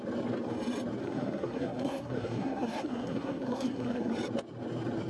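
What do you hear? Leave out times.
A metal centre punch being struck on a steel knife blade to mark hole spots.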